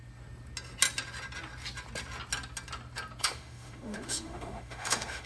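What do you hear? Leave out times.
Quarter-inch steel rods being slid and handled in a steel bending jig. Scattered light metal clicks and scrapes come as the rods knock against each other and the bender's frame while they are lined up against the bending dog.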